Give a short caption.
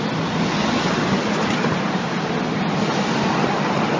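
Steady city street noise.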